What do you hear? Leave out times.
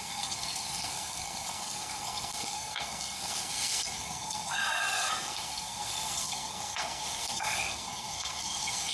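Food sizzling in a pan, with three sharp clicks of utensils.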